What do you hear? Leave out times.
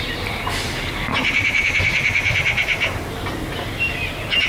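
Animal calls.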